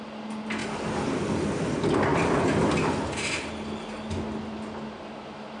elevator door broken down. they wouldn't close full and the elevator couldn't move. sliding back and forth in an irregular manner.